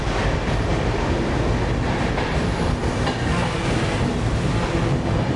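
Running noise of a passenger express train, heard from an open coach door as it rolls into a station: a steady rumble of wheels on rails.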